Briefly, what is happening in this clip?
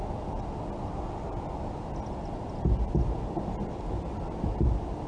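A small channel catfish being landed in a kayak.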